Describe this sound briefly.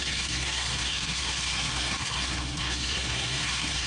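Mud Dog 1200 hydro excavator vacuuming mud and gravel up its dig tube: the steady rush of air drawn by the truck's Roots blower, with debris being sucked up the hose.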